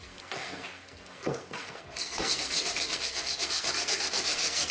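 A brush scrubbed back and forth along the edge of an HDPE plastic sheet, roughening it into a good bonding surface before plastic welding. Light scattered scratching with a single knock gives way about two seconds in to a steady, fast run of scrubbing strokes.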